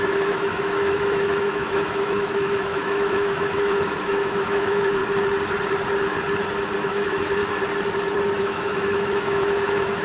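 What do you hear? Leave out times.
Electric-motor-driven pipe-rolling machine running steadily with a constant hum, its belt, gears and rollers turning as a steel pipe is fed through and bent into a curve.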